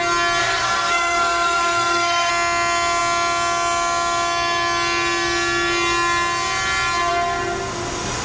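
0 Series Shinkansen horn sounding one long departure blast, a steady loud note that stops about eight seconds in.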